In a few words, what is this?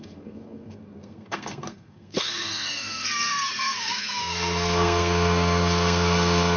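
power tool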